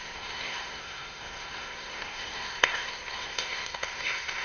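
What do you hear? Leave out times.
Veal paupiettes frying in a stainless steel pot, a steady hiss, as they are turned one by one. Now and then a sharp click of the tongs against the pot.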